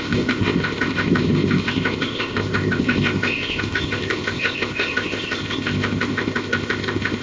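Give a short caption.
Single-cylinder diesel engine of a two-wheel power tiller running steadily while hauling a trailer loaded with rice sacks.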